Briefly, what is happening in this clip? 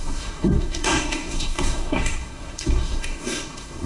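Tableware sounds of a meal: a spoon clinking and scraping on plates and bowls.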